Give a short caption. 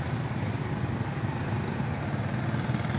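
Street traffic: motor vehicle engines running with a steady low rumble.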